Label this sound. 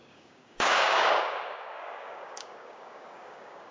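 revolver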